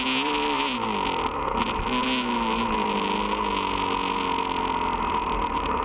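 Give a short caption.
Motocross bike engine revving up and falling back again and again as the rider accelerates and backs off around the dirt track.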